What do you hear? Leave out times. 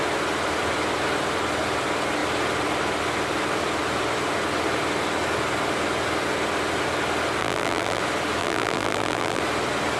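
Richpeace 20-head flat embroidery machine stitching at 1200 RPM: all heads running together in one loud, steady mechanical drone with a constant hum, unbroken throughout.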